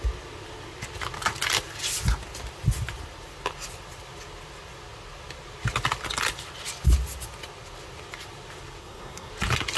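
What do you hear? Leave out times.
Cards of a large oracle deck being shuffled and handled in irregular clusters of rustling and snapping, with a few low thumps.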